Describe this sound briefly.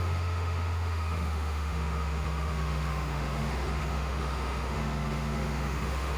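Crawler bulldozer's diesel engine running hard while the blade cuts and pushes soil. Its note drops and picks up again several times as the load changes.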